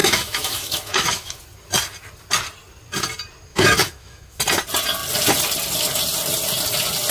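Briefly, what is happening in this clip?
Water running steadily into a sink, with scattered sharp knocks and clinks.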